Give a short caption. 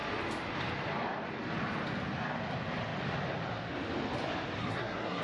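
An airplane flying over, its engines making a steady, even rushing rumble, with a few faint clicks.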